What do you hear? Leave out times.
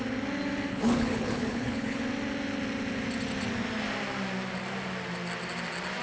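Electric motors and propellers of an FPV drone humming steadily, heard through the onboard camera.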